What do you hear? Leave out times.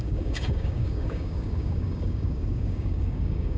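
Small boat under way: an outboard motor running, with wind buffeting the microphone as a steady low rumble.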